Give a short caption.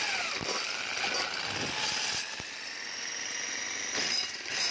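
Homemade motorised maize sheller running, its spinning disc stripping kernels from a corn cob held against it. A steady machine whine that dips in pitch now and then, with loose rattling and clicking of kernels throughout.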